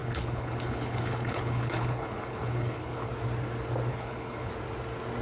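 Sliced cabbage scraped off a plate into a pot of simmering soup with a wooden spatula and stirred in: a few scattered light taps and clicks of the utensil on plate and pot, with soft wet stirring, over a steady low hum.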